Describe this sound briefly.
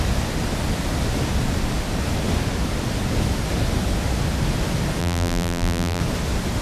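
Waterfall pouring into a shallow rocky pool close by: a steady, unbroken rush of falling water with a low rumble under it.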